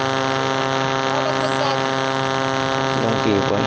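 A steady hum made of many evenly spaced tones. About three seconds in, a short bit of voice rises above it.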